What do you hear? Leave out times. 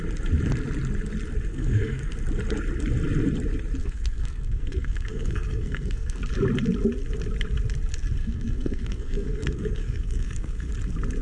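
Muffled underwater rushing and gurgling picked up by a camera in a waterproof housing as a snorkeler swims.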